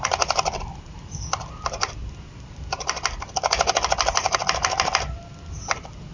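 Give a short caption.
A counterfeit MagSafe charger shaken in the hand, the loose metal weight plate inside rattling: a short run of quick clicks.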